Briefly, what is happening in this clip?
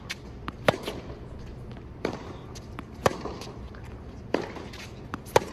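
Tennis rally on a hard court.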